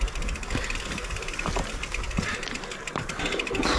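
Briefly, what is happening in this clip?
Mountain bike rear-hub freewheel ticking rapidly as the bike is pushed uphill, with a few sharper knocks of feet or stones on the trail.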